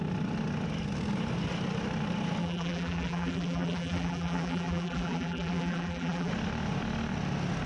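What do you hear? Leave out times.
Small dirt-track race car engines idling together on the starting grid, heard loud and close from the onboard car.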